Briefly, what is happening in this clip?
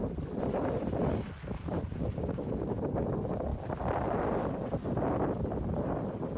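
Wind buffeting the microphone of a phone carried by a downhill skier, mixed with the scrape of skis on packed snow; a loud, steady rush that swells and dips.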